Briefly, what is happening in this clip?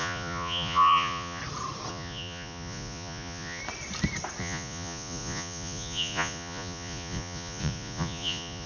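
Scattered short bird chirps, with sharp knocks of sun-dried mud bricks being set down on a stack.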